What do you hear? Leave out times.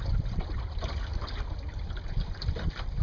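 Wind buffeting the microphone in an uneven low rumble, with water splashing and trickling along the hull of a small wooden sailboat, a Welsford Navigator, moving under sail.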